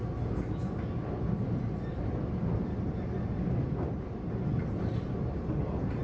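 Steady rumble of an EMU500 electric multiple unit running at speed, heard from inside the passenger car: wheels on rail and running gear with an even, unbroken noise.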